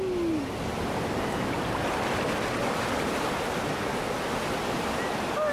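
Ocean waves washing up on the shore: a steady rush of surf that swells slightly about two seconds in.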